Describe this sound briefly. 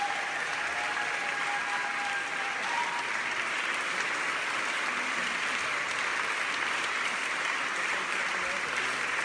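Audience applauding, a dense and steady clapping throughout.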